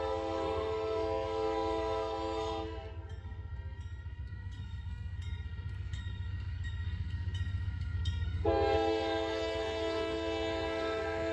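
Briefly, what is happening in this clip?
Air horn of a Norfolk Southern GE diesel locomotive sounding long, long, short, long blasts: the grade-crossing signal.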